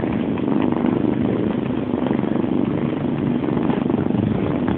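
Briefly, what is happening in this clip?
Cats purring steadily while a litter of kittens nurses on their mother.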